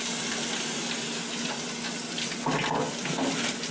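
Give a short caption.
Hot oil in an electric deep fryer sizzling steadily around breaded gafftopsail catfish pieces.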